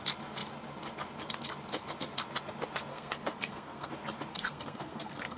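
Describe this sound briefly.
Close-miked chewing and mouth sounds of a person eating grilled fish and rice by hand, with many small wet clicks and smacks scattered throughout. A faint steady hum runs underneath.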